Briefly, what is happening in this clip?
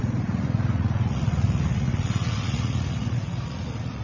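A road vehicle's engine passing close by.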